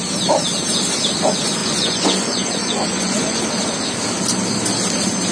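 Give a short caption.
Chickens clucking.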